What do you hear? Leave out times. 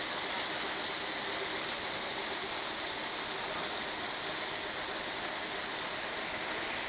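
Abrasive cloth slitting machine running, its rotary knives slitting a roll of abrasive cloth into narrow strips.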